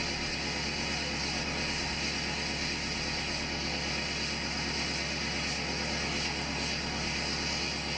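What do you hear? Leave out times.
2012 LML Duramax 6.6 L V8 turbodiesel idling steadily through a 5-inch straight pipe to an 8-inch axle-dump tip, a loud unmuffled diesel drone with no revving.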